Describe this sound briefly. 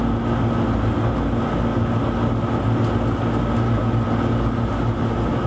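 Steady, loud machine drone with a constant low hum and a fainter high tone, unchanging throughout.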